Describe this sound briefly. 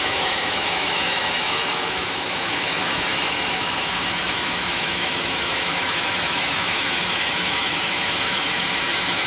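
Sawmill band saw blade cutting lengthwise through teak logs: a steady, bright rushing noise of the blade in the wood, stepping abruptly up and down in level a few times.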